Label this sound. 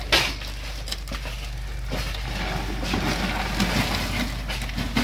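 concrete pouring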